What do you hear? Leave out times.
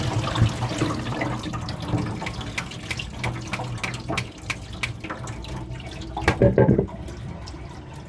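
Escarole leaves being rinsed in a plastic salad spinner basket in a sink, water splashing and leaves and plastic rustling and clattering.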